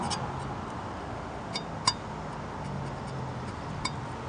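A few light clicks and taps of a marker against the engine's metal bracket while writing, the loudest about two seconds in, over a steady low background hum.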